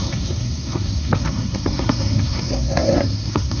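Tennis ball struck by rackets and bouncing on a hard court during a rally: sharp pops about every second and a half, the loudest just over a second in, with footsteps on the court between them.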